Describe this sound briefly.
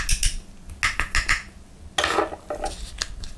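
Gloved fingers digging a plastic toy piece out of crunchy fake-snow crystals in a plastic cup: irregular crisp scrapes, crunches and clicks.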